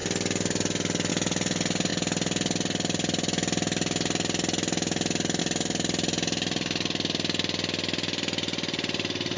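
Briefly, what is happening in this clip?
Outrigger fishing boat's inboard engine running steadily.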